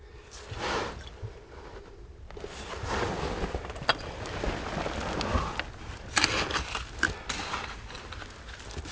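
Digging by hand through gritty, rubble-filled privy soil: crunching and scraping of dirt and debris, with a few sharp clicks of hard bits knocking together.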